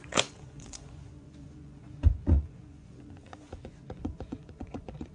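Scattered clicks and taps in a small room: a sharp click about half a second in, two dull thumps near the middle, then a quick run of light taps, several a second, near the end.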